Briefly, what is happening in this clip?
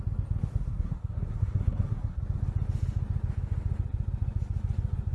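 Touring motorcycle engine running at low speed with an even pulsing rumble.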